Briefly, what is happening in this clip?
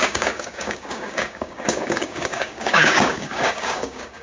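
Cardboard cartons of frozen meat being handled in a cardboard shipping box: scraping and rustling with sharp knocks.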